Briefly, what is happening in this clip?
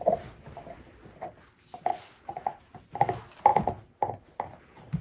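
A Rottweiler chewing on a bone.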